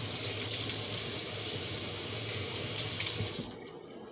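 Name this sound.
water tap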